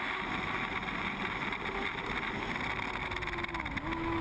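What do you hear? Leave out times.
A 2006 Yamaha YZF-R1 SP's inline-four engine running hard on a track lap.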